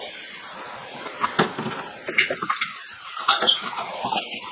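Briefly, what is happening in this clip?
A spare wheel and tyre being handled into a carpeted car boot: scattered light knocks and scuffs as the tyre and steel wheel bump and rub against the boot floor and panels, with quiet gaps between.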